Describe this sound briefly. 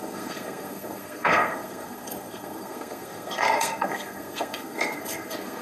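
A table knife clinking and knocking against a glass jar and a plate while jelly is scooped and spread on toast: a handful of separate light clinks.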